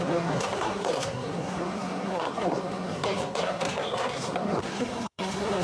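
Eatery clatter: irregular knocks and clicks of dishes and utensils over a steady low hum, cutting out for an instant near the end.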